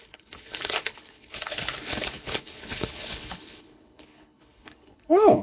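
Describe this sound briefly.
A mail package being torn open by hand: irregular crinkling, rustling and tearing of packaging, in bursts with short pauses.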